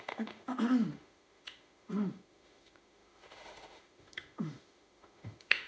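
Close-miked eating sounds: scattered mouth clicks and wet chewing, broken by four short voiced throat sounds. A sharper click comes shortly before the end.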